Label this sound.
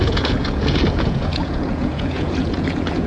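bucket lid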